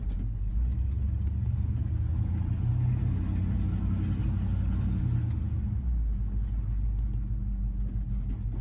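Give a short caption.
1978 Ford F100's 351M V8, with a Holley four-barrel carburettor and a single 3-inch exhaust through a Magnaflow muffler, running at low speed and heard from inside the cab. The engine note rises and falls a few times as the truck pulls away and eases off.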